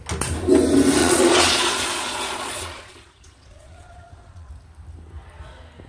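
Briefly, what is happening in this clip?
Public restroom toilet flushing.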